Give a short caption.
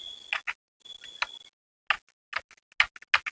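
Computer keyboard keystrokes: irregular clusters of light key clicks with short gaps between them, as code is typed and edited.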